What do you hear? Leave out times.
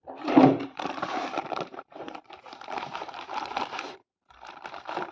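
Kinetic sand packaging being opened and handled: the box and its clear plastic zip-lock bag crinkled and rustled in repeated bursts with short pauses, as the purple sand is pushed out of the bag.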